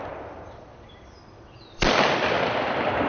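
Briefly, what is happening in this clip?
The fading echo of a previous shot.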